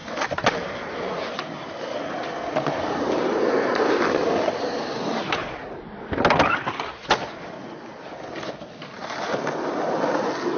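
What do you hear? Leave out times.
Skateboard wheels rolling on concrete, broken by about a dozen sharp clacks and cracks of the board hitting the ground.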